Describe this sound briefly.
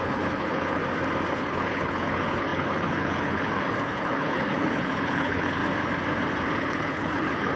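Peterbilt 389 semi truck's diesel engine idling steadily.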